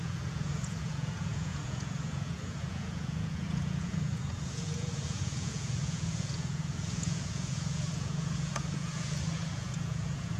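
Steady low rumbling background noise, with one sharp click about eight and a half seconds in.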